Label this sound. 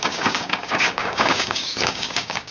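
paper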